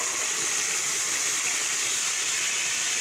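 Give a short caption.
Corned beef brisket sizzling in a pan of hot oil and meat drippings on a gas burner, a loud steady hiss as the meat sears and browns.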